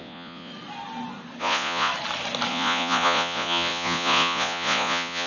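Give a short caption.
Ice rattling and clacking inside a steel shaker as it is shaken hard by hand to mix a shaken lime-and-mango drink.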